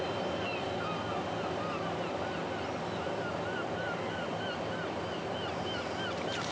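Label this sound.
birds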